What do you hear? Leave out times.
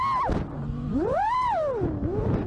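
FPV quadcopter's brushless motors and propellers whining, the pitch swooping up and down many times as the throttle is punched and let off, with a low rumble of wind and prop wash underneath.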